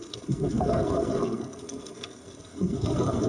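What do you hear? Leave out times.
Scuba breathing heard underwater.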